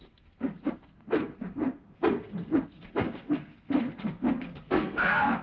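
Fight-scene grunting and huffing: a quick run of short, breathy grunts about three a second, then a longer shout near the end.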